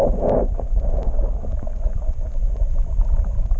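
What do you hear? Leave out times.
Muffled underwater sound picked up by a submerged action camera: a steady low rumble of moving water against the housing, broken by scattered clicks and knocks.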